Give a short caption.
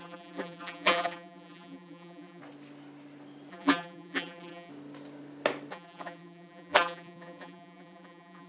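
Parts of a baby high chair knocking and clattering as they are handled and fitted: irregular clicks and knocks of the plastic tray and tubular frame.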